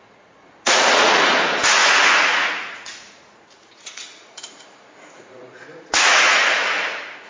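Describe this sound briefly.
Six loud PCP air rifle shots fired at irregular intervals.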